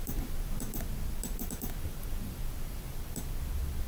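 Scattered keystrokes on a computer keyboard as a table cell is edited. There are a few quick clicks in the first two seconds, including a rapid run of four, then a single click later on.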